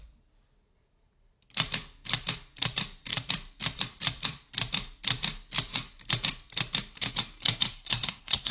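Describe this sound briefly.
Blickensderfer No. 5 typewheel typewriter being typed on: two single keystrokes.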